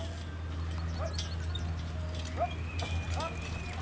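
Hooves of a team of ponies clip-clopping and a marathon carriage rattling as it drives through the obstacle, with a few sharp knocks, over a steady low hum.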